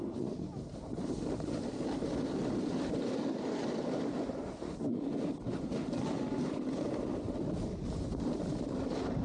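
Snowboard sliding and carving over snow, a continuous scraping hiss, mixed with wind buffeting the camera's microphone.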